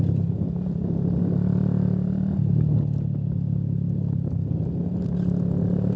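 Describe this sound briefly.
Motorcycle engine running under way, a steady low drone whose pitch shifts a few times with the throttle.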